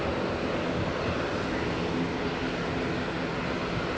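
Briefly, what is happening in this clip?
Jet engines of an Embraer E195 airliner running on the runway: a steady, loud rumble and roar with a faint whine tone, holding without a break.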